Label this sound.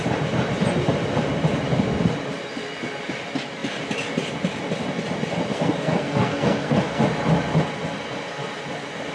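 train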